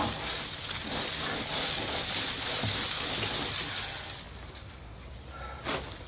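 Dry, dead leaves still on a European beech rustling as the whole tree is handled and shaken, dying down about four and a half seconds in, followed by one light knock near the end.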